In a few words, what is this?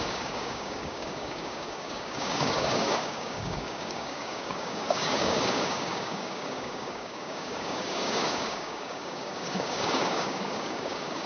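waves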